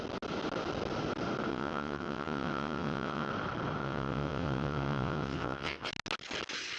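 Motorcycle running along at road speed, a steady noise with a droning tone. About five and a half seconds in there is a quick series of knocks and scrapes as the bike crashes and goes down, and then the running noise falls away.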